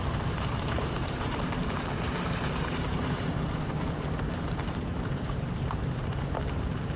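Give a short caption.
Car driving slowly, heard from inside the cabin: a steady low engine and road rumble under a fine crackling tyre noise.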